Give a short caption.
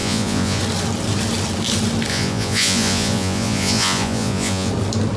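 Snow crab shells cracking and snapping as the legs are broken apart by gloved hands, with wet squishing of the meat; a few sharp cracks.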